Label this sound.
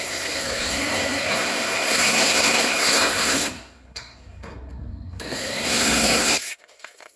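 cordless drill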